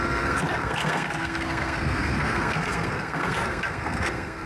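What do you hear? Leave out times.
JCB 3CX backhoe loader's diesel engine running, with a high hydraulic whine that comes and goes as the backhoe arm and bucket work, and scraping and knocking of steel rebar bundles against the bucket.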